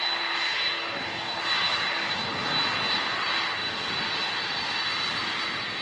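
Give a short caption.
A Boeing 767-300's twin turbofan engines whining at low thrust as it taxis.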